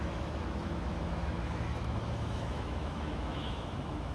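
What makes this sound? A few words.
crow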